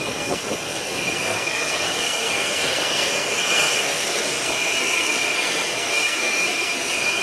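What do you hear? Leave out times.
Align T-Rex 760 RC helicopter's electric motor and rotors whining steadily. The whine climbs a little.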